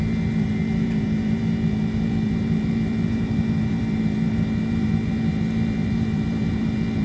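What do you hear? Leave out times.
Boeing 767-300ER's GE CF6 turbofan engines at climb thrust, heard from a cabin window seat: a loud, steady deep drone with a faint high whine over it.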